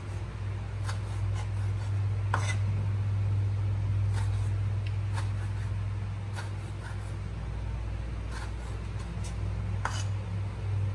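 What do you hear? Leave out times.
Chef's knife slicing tomato on a wooden cutting board: irregular sharp taps of the blade on the board, over a steady low hum.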